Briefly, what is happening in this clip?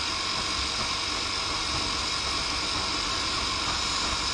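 A Lance Havana Classic 125 scooter under way: steady wind rush over the handlebar-mounted camera, with the small engine's drone underneath.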